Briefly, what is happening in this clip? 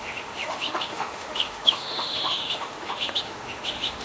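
A brood of ducklings peeping: many short, high calls throughout, with a few louder, longer peeps now and then.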